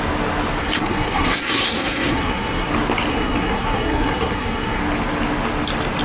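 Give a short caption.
Close-up eating sounds.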